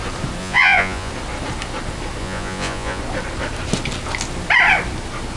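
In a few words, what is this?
dog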